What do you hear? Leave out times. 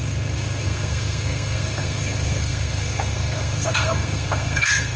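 Batter dripping through a perforated ladle into hot oil in a kadai and frying as boondi, with a steady sizzle.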